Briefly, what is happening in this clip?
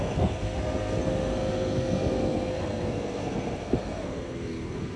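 Honda Click scooter's engine running on the road, its pitch rising and falling as the rider speeds up and slows down, over a steady rush of road noise.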